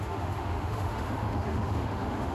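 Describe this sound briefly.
Shallow creek running over a gravel bed: a steady rush of flowing water.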